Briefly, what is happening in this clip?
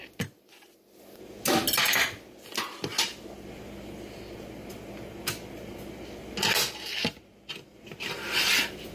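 Zucchini being sliced on a white plastic mandoline-style slicer.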